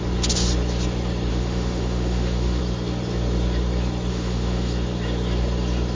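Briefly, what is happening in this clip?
Steady low hum of running aquarium equipment, made of several constant low tones.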